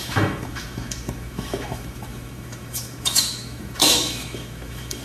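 Glitter glue being squeezed out of plastic squeeze bottles into glass bowls: a few short, scattered spurts, with the sharpest and loudest about four seconds in, over a steady low room hum.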